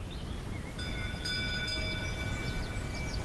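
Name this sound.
birdsong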